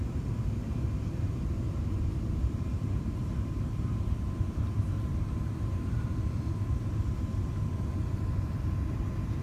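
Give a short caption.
Rolls-Royce Trent XWB-84 turbofans of an Airbus A350-941, heard from inside the cabin over the wing. They run with a steady low rumble.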